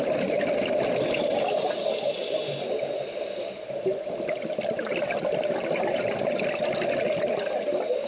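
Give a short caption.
Scuba diver breathing through a regulator, heard through a camera's underwater housing: a high hiss on each breath in.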